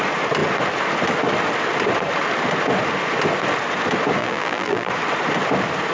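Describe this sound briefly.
Steady rain falling on a hard surface during a thunderstorm, with frequent sharp drop taps at irregular intervals.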